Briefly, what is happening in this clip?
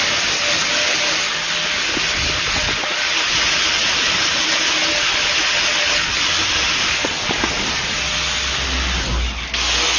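Angle grinder fitted with a coarse paint-stripping wheel running against quad-bike seat foam and hardened gap-filler foam, a steady whirring hiss as the foam is ground back to the seat's shape.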